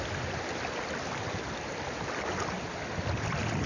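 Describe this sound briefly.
Floodwater rushing across a flooded crop field in a steady hiss, with gusts of wind buffeting the microphone now and then.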